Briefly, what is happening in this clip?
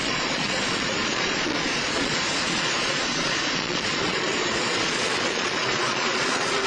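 JNR 80-series electric multiple unit motor car (MoHa 80342) running along the line: a steady rush of running noise from wheels and rails and the moving car.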